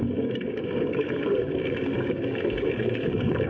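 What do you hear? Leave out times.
Underwater rumble with continuous, irregular gurgling from scuba divers' exhaled regulator bubbles.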